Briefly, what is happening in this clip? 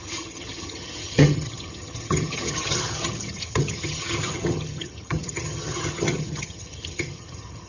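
Wooden spoon stirring a wet curry in a cooking pot, the gravy sloshing.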